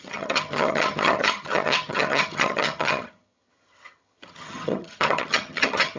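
A homemade chime plane, a small hand plane with its sole cut to the barrel's radius and a fence added, scraping around the chime at the open end of a wooden barrel. It goes in quick rhythmic strokes, about five a second, with a short break just before the midpoint.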